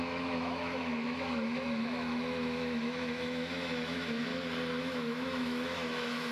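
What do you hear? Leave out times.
Diesel 4x4 pickup truck's engine at full throttle, pulling a weight-transfer sled.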